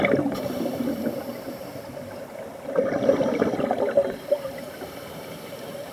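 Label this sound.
scuba bubbles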